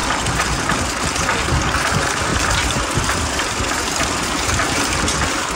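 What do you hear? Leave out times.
Wind rumbling over the microphone of a camera riding on a moving bicycle, with light clicking and rattling from the bike.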